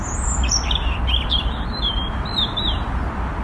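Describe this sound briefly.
Robin singing.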